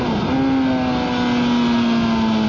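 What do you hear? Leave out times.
Suzuki GSX-R 750 inline-four engine running hard on track. Its note falls and climbs several times as the throttle is rolled off and opened again through corners, over a steady rush of wind.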